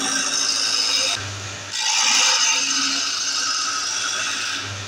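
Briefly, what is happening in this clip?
Wood lathe running with a turning chisel cutting the spinning wooden blank: a scraping cut that comes and goes in passes over the lathe's steady hum.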